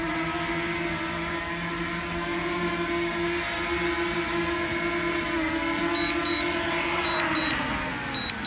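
DJI Mini 2 drone's propellers whining steadily as it hovers just above the ground close by. Near the end the pitch falls as the motors spin down, as they do when it lands. Quick double beeps sound several times near the end.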